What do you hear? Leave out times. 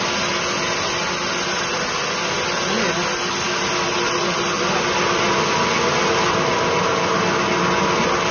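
A sawmill bandsaw running steadily, its blade cutting lengthwise through a hard teak beam.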